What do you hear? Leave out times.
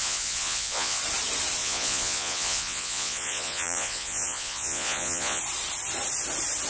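High-pressure washer jet hissing steadily as it blasts a truck trailer's tyres and steel wheel rims, water spattering off the rubber and metal. The splash grows fuller in the latter part.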